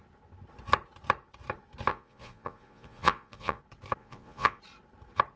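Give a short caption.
Kitchen knife chopping vegetables (perilla leaves and mushrooms) on a wooden cutting board: a series of sharp knocks in runs, with short pauses between them.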